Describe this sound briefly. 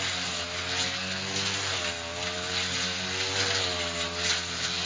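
Backpack brush cutter engine running under load.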